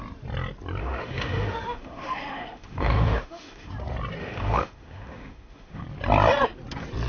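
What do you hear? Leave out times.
Pig grunting in a rapid string of short calls.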